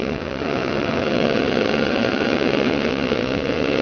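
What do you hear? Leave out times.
A BMW G650GS's single-cylinder engine running as the motorcycle rides along a street.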